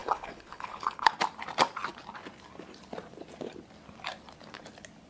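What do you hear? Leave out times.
A dog crunching and chewing a treat.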